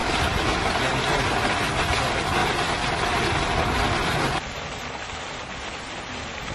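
Small pond fountain jet splashing steadily into the water. It cuts off abruptly about four seconds in, leaving a quieter, duller outdoor background.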